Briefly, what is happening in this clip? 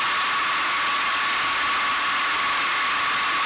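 Electric food processor motor running at high speed with a steady high whine, blending a raw pork and chicken farce toward a smooth, fine paste.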